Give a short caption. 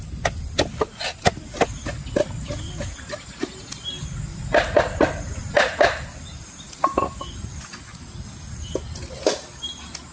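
A pestle pounding chili paste in a mortar.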